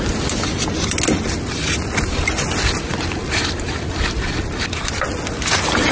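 Scattered metallic clicks and clinks of a ratchet, socket and extension being worked to undo a glow plug, with a dull thump just after the start.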